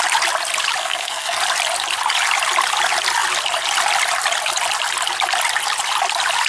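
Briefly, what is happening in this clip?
Steady trickling and splashing of aquarium water, a continuous hiss full of tiny crackling drips.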